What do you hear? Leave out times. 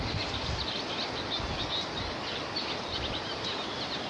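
Small songbirds chirping: many short, high, irregular calls over a steady background hiss.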